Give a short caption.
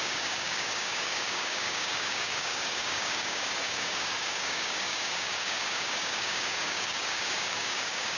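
A steady, even rushing noise with no tone or rhythm.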